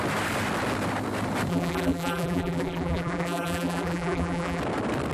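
Heavy wind noise on the microphone of a moving quad bike (ATV), surging a few times in the middle, with the quad's engine running underneath.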